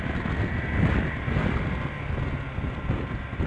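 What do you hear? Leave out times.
Motorcycle engine running while riding, its note rising and falling with the throttle, under wind buffeting the microphone. There are a few sharp thuds along the way.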